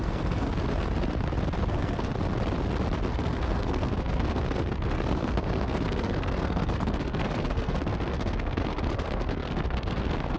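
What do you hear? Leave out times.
Car at highway speed heard from inside the cabin: a steady rush of wind and road noise.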